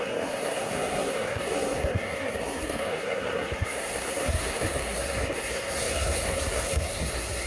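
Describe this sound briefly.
Motors of a radio-controlled scale tracked excavator running, a steady mid-pitched whine, with scattered scrapes and clicks as the machine works.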